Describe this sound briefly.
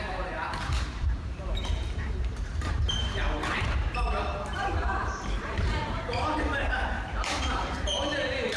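Badminton rackets hitting a shuttlecock in rallies: sharp clicks at irregular intervals, echoing in a large sports hall, with people's voices chattering throughout.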